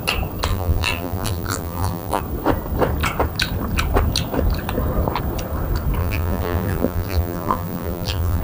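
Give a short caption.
Close, clip-on-microphone sound of a person eating by hand: soft, wet chewing and biting with many small sharp mouth clicks and smacks and an occasional crunch.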